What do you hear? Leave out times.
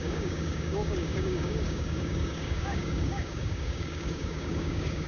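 An engine running steadily at low speed, a constant low hum, with faint distant voices over it.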